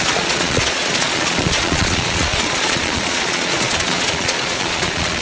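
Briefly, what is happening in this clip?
Hailstorm: hailstones and heavy rain pelting hard surfaces, a dense, loud hiss full of sharp ticks from the impacts.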